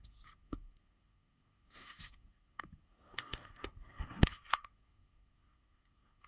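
Handling noises: a short rustle, then a cluster of sharp clicks and knocks with a single loudest knock about four seconds in.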